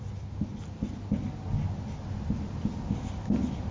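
Marker pen writing on a whiteboard, a few short faint strokes.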